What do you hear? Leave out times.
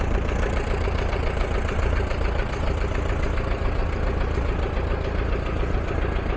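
1938 Allis-Chalmers WF tractor's four-cylinder engine running steadily as the tractor is driven slowly.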